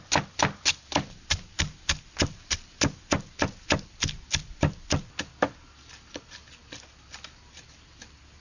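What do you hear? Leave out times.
Blade chopping on a wooden cutting board. Scattered single knocks and the papery sound of onion skin being peeled come first.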